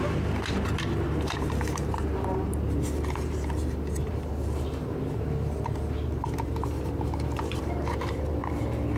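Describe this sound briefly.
Hands fitting a mini juicer's motor and wiring back into its plastic housing: scattered light clicks and taps of plastic parts, over a steady low hum in the background.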